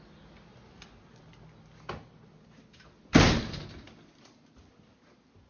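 A door shutting: a light click about two seconds in, then a loud thud a little later that dies away quickly.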